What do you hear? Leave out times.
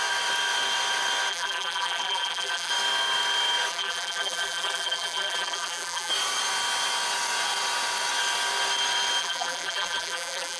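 Steady high-pitched whine and hum of workshop background noise, with a few faint clinks of hand tools on an engine block.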